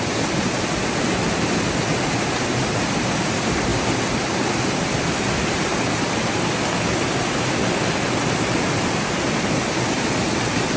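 Water pouring over a small stepped cascade into a shallow pool: a steady rush of falling, churning water.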